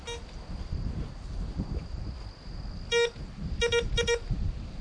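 Metal detector beeping as it passes over buried metal: a couple of short beeps at the start, then one about two and a half seconds in and a quick run of three or four shortly after. Its tone signals a metal target in the dirt, here the search for the lost excavator bucket-tooth pin. A low rumble sits underneath.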